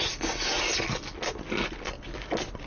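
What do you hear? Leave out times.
Biting into and chewing a sauce-dipped fried cheese pork cutlet (cheese tonkatsu).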